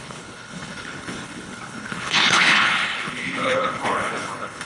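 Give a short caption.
Longswords clashing in sparring.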